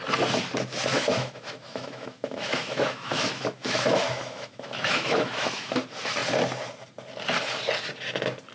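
Pages of a large hardcover art book being turned and handled: a series of paper rustles and swishes, one after another.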